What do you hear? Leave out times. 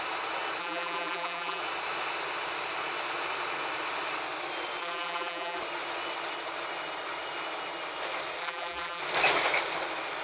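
Steady engine and road noise heard from inside a LiAZ-5256 city bus.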